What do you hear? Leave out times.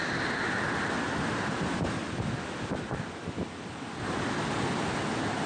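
Hurricane-force wind gusting through trees and power lines with driving rain, the gusts buffeting the phone's microphone. A high whistle rises and fades with several of the gusts.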